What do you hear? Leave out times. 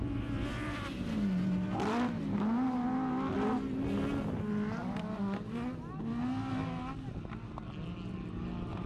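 Autocross special race car's engine revving hard on a dirt track, its pitch rising and dropping again and again as it accelerates, lifts and shifts through the corners.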